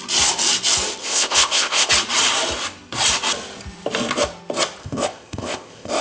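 Hand-sanding a wooden cajon box's edge with sandpaper on a block: quick back-and-forth rasping strokes, with a short pause about two and a half seconds in, rounding over the sharp corner.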